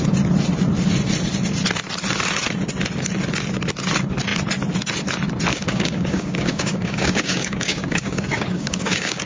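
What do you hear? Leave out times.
Handling of clear plastic storage boxes: close-up tapping, clicking and scraping of plastic on a hard surface.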